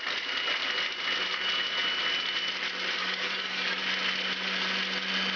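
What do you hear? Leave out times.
Countertop food processor motor running steadily with a high whine, its blade chopping garlic cloves in the plastic bowl.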